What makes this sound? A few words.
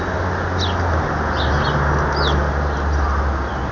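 songbird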